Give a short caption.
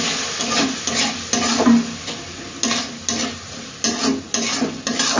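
Onion and spice masala sizzling in an aluminium kadai while a steel spatula stirs it, scraping and knocking against the pan in quick, irregular strokes.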